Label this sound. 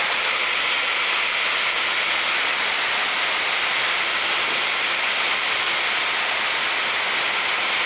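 airplane cabin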